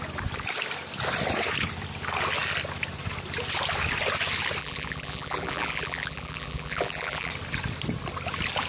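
Wind rumbling on the microphone, with irregular rustling of rice plants and small splashes of shallow paddy water as a person wades and feels through the mud by hand.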